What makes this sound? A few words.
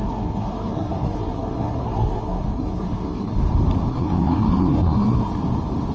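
ambient noise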